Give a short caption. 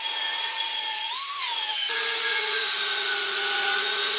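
Angle grinder running a felt polishing wheel against a kukri's steel blade with polishing compound: a steady motor whine over a rubbing hiss.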